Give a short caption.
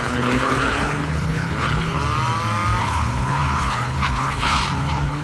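Off-road 4x4 racing vehicles' engines revving hard, their pitch rising and falling again and again, with more than one engine heard at once.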